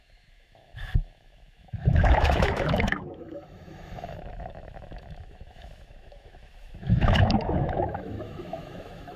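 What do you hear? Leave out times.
Scuba diver breathing underwater through a regulator.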